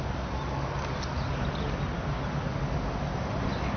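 Steady low rumble of a passing ship's diesel engine, with a few faint clicks.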